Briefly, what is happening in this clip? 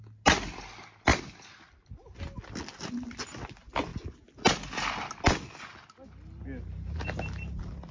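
Two pairs of shotgun shots at hand-thrown clay targets.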